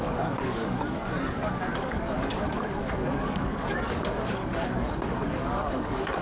Gleisdreieck, Köln - rail triangle, field ambience
Köln, Gleisdreieck, things heard on the terrace, slightly different perspective.
(Sony PCM D50 internal mics)
Köln, Germany